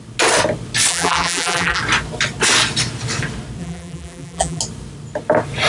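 Rustling and handling noises, like a sheet of paper being moved, for about three seconds, then two light clicks and a last short rustle near the end.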